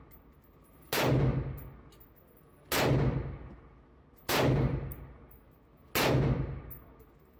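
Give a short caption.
Slow, steady semi-automatic fire from a 5.56 rifle.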